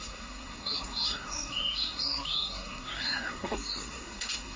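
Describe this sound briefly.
Small birds chirping faintly in many short high calls over a low steady hum, with a few sharp clicks.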